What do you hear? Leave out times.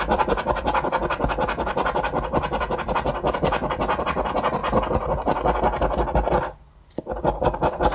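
A coin scratching the scratch-off panel of a paper lottery scratchcard in fast, continuous back-and-forth strokes.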